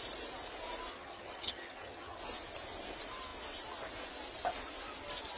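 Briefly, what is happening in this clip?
Sooty-headed bulbul nestlings begging.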